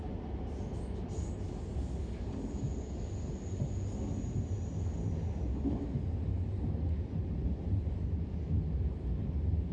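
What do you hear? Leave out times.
Passenger train running, heard from inside the carriage: a steady low rumble with a few faint clicks from the rails.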